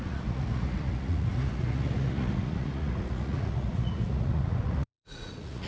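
Low, steady rumble of street traffic outdoors. About four and a half seconds in it cuts off abruptly and is followed by the quieter background of a café interior.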